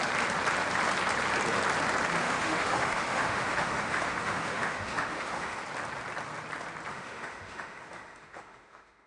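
Concert audience applauding, the clapping dense and even at first, then dying away over the last few seconds and stopping shortly before the end.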